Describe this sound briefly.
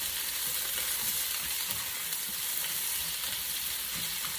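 Sliced vegetables (onion, bell pepper, carrots and snow peas) sizzling as they sauté in a hot wok and are stirred with a spatula: a steady frying hiss with a few light taps.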